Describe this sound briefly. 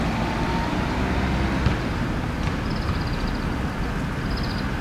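Steady low rumble of distant motor traffic.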